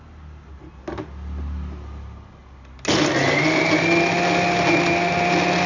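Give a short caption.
Usha Food-Court food processor's small grinder jar grinding Oreo biscuits to powder.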